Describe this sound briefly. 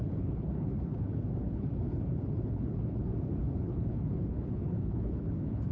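Steady in-flight cabin noise of a Boeing 787-8, a loud even rush of airflow and engine noise heard from a passenger seat.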